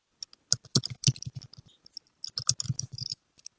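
Typing on a computer keyboard: two quick runs of keystrokes, one about half a second in and another about two and a half seconds in.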